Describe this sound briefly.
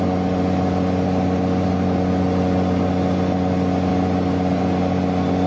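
Shadow microlight aircraft's engine running steadily, a constant pitched drone.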